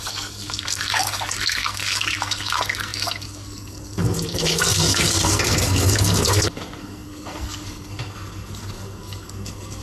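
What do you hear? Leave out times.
Chef's knife cutting potato on a bamboo cutting board: a series of sharp knocks.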